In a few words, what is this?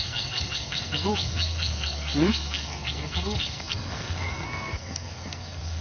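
bird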